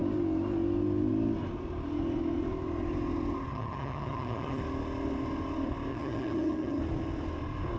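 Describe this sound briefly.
2017 KTM 250 EXC-F dirt bike's single-cylinder four-stroke engine under way on a trail. The revs rise and fall in short pulls.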